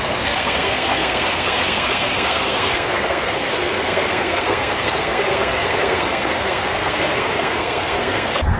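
A mountain stream running steadily, a continuous even rush of water. About a second before the end the water sound drops and an uneven low rumble takes over.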